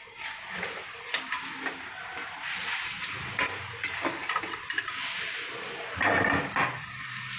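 Whole spices dropping into warm ghee in an aluminium pressure cooker and being stirred, with a faint sizzle and scattered clicks of spices and a spoon against the metal pot. A louder clatter about six seconds in.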